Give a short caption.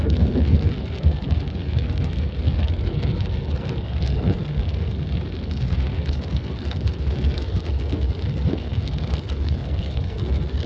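Car driving in rain, heard from inside the cabin: a steady low rumble of engine and tyres on the wet road under the hiss of rain, with scattered ticks of drops striking the car.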